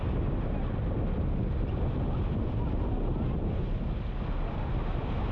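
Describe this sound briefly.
Strong wind blowing over the action camera's microphone, mixed with water rushing along the hull of a J/99 sailboat sailing fast downwind in about 25 knots and rough seas. The noise is loud and steady.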